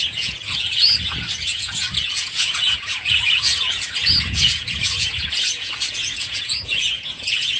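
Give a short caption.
A flock of budgerigars chattering without a break, a dense mix of many overlapping chirps and short warbling calls.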